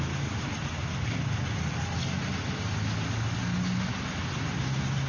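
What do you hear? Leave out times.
Street traffic with vehicle engines running and passing, and a few sharp metallic clanks while a jeepney is chained to a flatbed tow truck.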